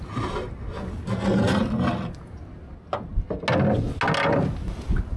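Rubbing and knocking in an aluminium jon boat as a paddle is worked and a shad net is hauled in by hand over the side. There is a sharp knock about three seconds in, and the loudest rasping, from the net being pulled, comes about a second after that.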